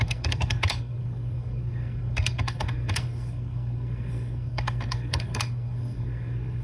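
Calculator keys being pressed: three quick runs of several plastic clicks each, with pauses between, as figures are keyed in to add up a total.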